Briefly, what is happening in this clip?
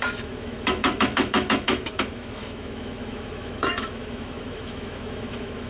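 Cookware clatter at a frying pan: a glass bowl and a mesh strainer knocking on the pan.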